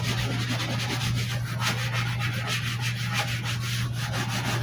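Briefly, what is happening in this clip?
Kitchen sponge scrubbing a white shelf with spray cleaner: fast back-and-forth rubbing strokes, broken by a few short pauses, working at grimy stains.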